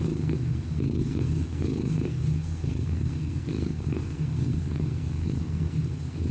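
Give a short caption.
Domestic cat purring while being stroked, a quiet low rumble that swells and fades in an uneven rhythm.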